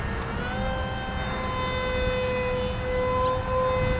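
Electric motor of a Grayson Super Mega Jet-powered RC foam F-15 model whining in flight overhead. Its pitch rises about half a second in, then holds steady.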